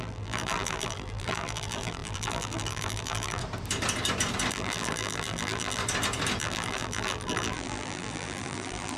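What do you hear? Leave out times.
Semi-truck diesel engine running steadily with a low hum. After a cut, rapid clicking and rattling as cargo straps are handled and wound over the engine sound.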